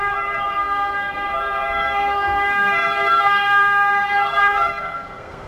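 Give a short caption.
Fire engine siren sounding steadily and growing louder as the truck approaches.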